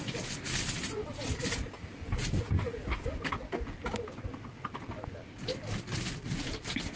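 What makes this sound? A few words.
paint roller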